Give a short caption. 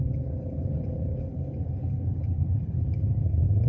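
Volkswagen SpaceFox's engine heard from inside the cabin while driving.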